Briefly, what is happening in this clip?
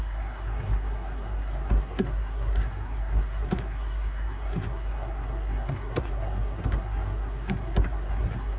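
Computer keyboard typing: irregular key clicks and taps at an uneven pace, over a steady low hum.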